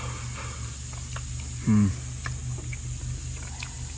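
A man tasting a forkful of rice: faint small mouth clicks of chewing and one short, falling appreciative "mm" about two seconds in, over a steady low hum.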